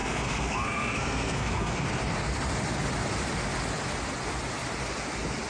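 Foamy floodwater surging and rushing across open ground, a loud, steady rush of water. The sound drops out for an instant near the end.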